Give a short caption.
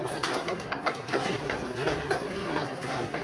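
Machinery running, in separate clips. First a dense clatter of knocks, with split firewood tumbling through the grate of a firewood processor.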